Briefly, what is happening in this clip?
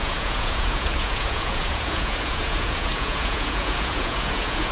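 Steady rain falling, with low rolling thunder rumbles.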